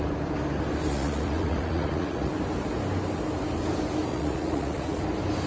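Veneer glue spreader running: a steady machine drone of its motor and glue rollers, with a constant low hum and a steady mid-pitched tone under an even mechanical noise.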